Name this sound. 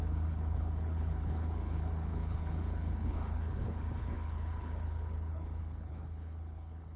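boat engine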